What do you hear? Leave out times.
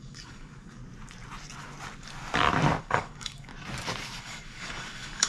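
Close-up mouth sounds of chewing and biting fried chicken.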